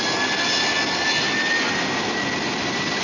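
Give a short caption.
Airbus A321-231's IAE V2500 turbofans spooling up to takeoff thrust.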